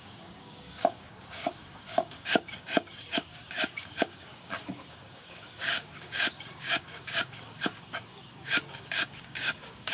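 Cleaver slicing lemongrass stalks into thin rings on a wooden chopping block: a steady run of sharp chops, about two a second, starting about a second in with a short pause midway.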